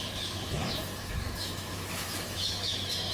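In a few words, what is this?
birds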